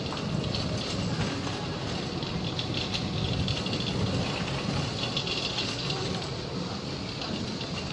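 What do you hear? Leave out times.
Steady supermarket background noise: a constant wash of indistinct shoppers' voices and store noise, with no single standout sound.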